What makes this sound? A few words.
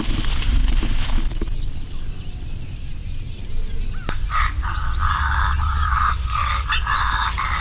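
canine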